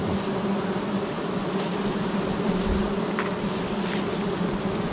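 Wild honeybees buzzing around an opened nest: a steady, low hum, with a couple of faint clicks partway through.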